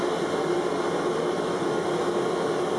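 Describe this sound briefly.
CNC cutting machine running as it cuts carbon-fibre material: a loud, steady machine noise with no rhythm.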